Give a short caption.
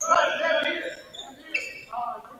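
Live basketball game sound in a gymnasium: the ball being dribbled on the hardwood court, with players' and bench voices calling out and echoing in the hall.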